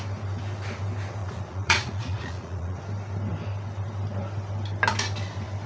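Metal slotted spatula scooping tofu out of a wok and clinking against the wok and a ceramic plate: three sharp clinks a couple of seconds apart, over a steady low hum.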